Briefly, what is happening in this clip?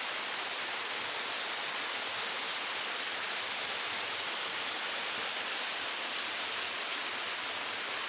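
Small waterfall splashing down over rock.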